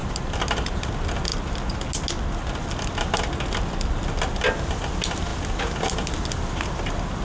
Immerath, Erkelenz, Germany - Immerath, church, raindrops
Immerath church, rain drops, silent village
1 November, 13:40